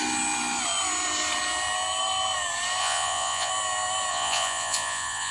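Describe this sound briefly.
Hydraulic pump of a radio-controlled Kobelco SK200 scale excavator whining steadily as the excavator digs, its pitch wavering and dipping now and then.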